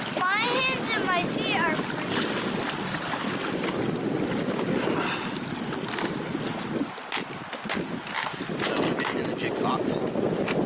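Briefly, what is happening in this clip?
Steady rush of river current around a drifting inflatable raft.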